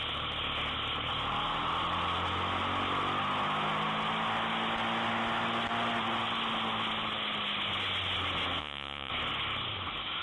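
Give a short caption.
Motorcycle engine heard from the rider's own bike, pitch rising and falling with the throttle through a run of bends, over a constant rush of wind noise on the microphone.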